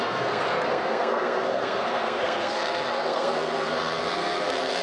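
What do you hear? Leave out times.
Four speedway bikes racing, their 500cc single-cylinder methanol engines running hard together, the pitch rising and falling as they go round the track.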